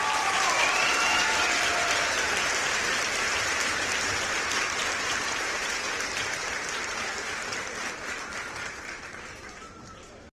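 Crowd applause, loudest at the start and fading out gradually until it stops shortly before the end.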